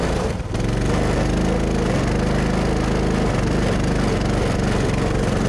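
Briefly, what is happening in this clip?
Coleman 200 mini bike's single-cylinder four-stroke engine running under throttle as the bike is ridden, its pitch rising and falling with the throttle.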